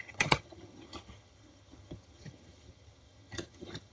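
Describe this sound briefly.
Irregular close knocks and clicks of things being handled.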